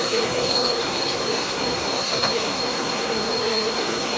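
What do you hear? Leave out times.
Upright vacuum cleaner running steadily over carpet, its motor giving a high, even whine.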